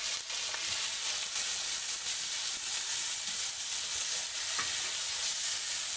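Crushed onions and dried red chillies sizzling in hot oil in a kadhai, stirred with a perforated steel spoon: a steady frying hiss with a few light scrapes and taps of the spoon against the pan.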